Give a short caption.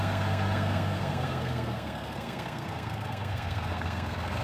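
Tractor diesel engine running steadily while its trailer tips up to unload.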